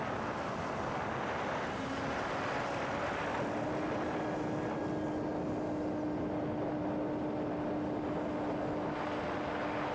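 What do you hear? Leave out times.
Small electric RC airplane's motor and propeller humming, the tone stepping up and down in pitch and dropping out as the throttle changes, over heavy wind rush on the microphone.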